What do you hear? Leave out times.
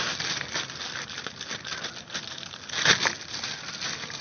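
Plastic shipping pouch and packaging crinkling and rustling as it is handled and pulled open.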